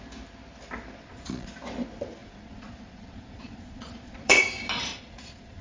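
Chopsticks and spoons clinking and tapping against ceramic bowls and plates while people eat, with scattered light clicks and one sharper, ringing clink about four seconds in.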